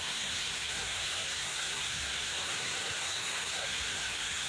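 Steady even hiss of outdoor street ambience, with faint voices in the distance.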